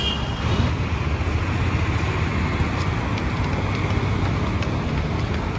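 Steady road-vehicle and traffic noise with a low rumble, and a brief high-pitched tone near the start.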